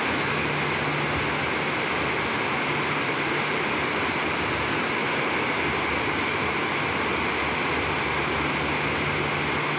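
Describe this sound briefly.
Fast mountain river rushing over rocks: a loud, steady roar of whitewater, with a faint low hum that comes and goes.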